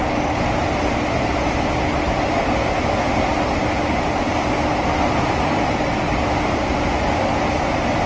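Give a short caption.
SMRT CT251 metro train running at a steady speed, heard from inside the carriage: a constant rush and rumble of the ride with a steady low hum.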